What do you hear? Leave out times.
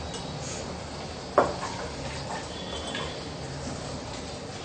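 Wooden spatula stirring chunks of chicken in thick masala inside a metal pressure cooker, scraping and clacking against the pot over a low steady hiss.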